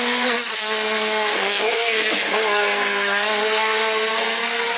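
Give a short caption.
Race car engine at full throttle on a hill climb, revving up through the gears and dropping back between bends, its pitch climbing and falling with each shift.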